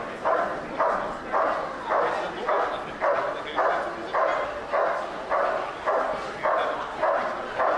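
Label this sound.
dog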